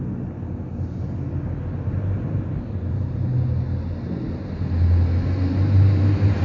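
A low, steady rumble that swells about four and a half seconds in.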